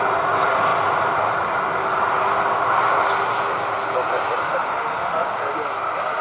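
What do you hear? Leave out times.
Boeing 737-8 jet engines (CFM LEAP-1B turbofans) running as the airliner rolls past on the runway.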